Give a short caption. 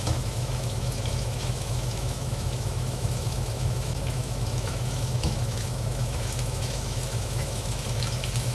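Sliced onion, ginger and garlic sizzling steadily in hot oil in a nonstick wok while being stirred with a spoon.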